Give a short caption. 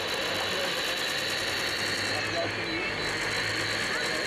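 Radio-controlled O&K model hydraulic excavator and model truck running, a steady motor and pump whir with a high whine.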